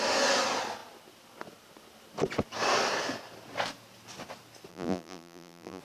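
Breathing through a respirator: two long breaths about two seconds apart, with a pair of sharp clicks just before the second and a few faint handling ticks afterwards.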